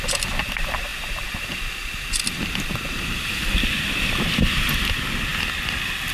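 Shallow stream water running and lapping, with wind rumbling on the microphone, a few faint clicks, and a single sharp knock about four and a half seconds in.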